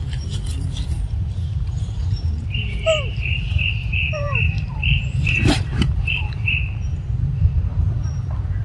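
Forest ambience: a string of about a dozen short high chirps, evenly spaced at two to three a second, from about two and a half seconds in to about six and a half seconds in, over a steady low rumble. A couple of short falling squeaks come in the middle, and two sharp clicks about five and a half seconds in.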